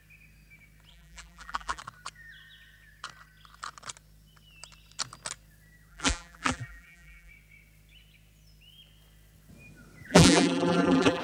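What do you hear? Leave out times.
Birds chirping and a few sharp clicks.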